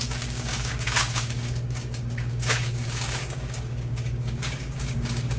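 Small plastic snack bag of cheese twists crinkling as it is opened and handled, in scattered rustling crackles, with a steady low hum underneath.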